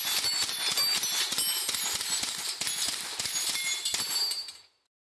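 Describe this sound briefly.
Rapid handgun fire at steel plate targets, the plates ringing as they are hit, in three long strings of shots with short breaks between them. A short beep, like a shot timer's start signal, comes just before the last string.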